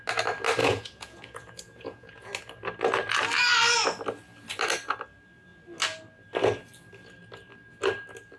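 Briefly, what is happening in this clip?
Plastic speedometer (instrument cluster) housing being taken apart by hand and with a screwdriver: irregular clicks and knocks of the screwdriver and plastic case as the screws come out and the cover is lifted off.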